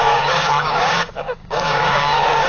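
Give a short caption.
A flock of domestic geese honking over and over.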